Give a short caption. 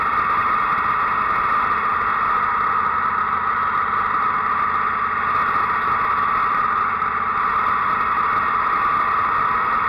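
Small gas engine running flat out with the steady high whine of a blower fan. It holds at one pitch and loudness throughout.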